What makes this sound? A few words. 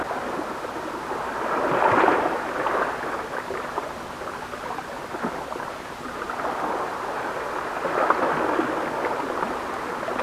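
sea waves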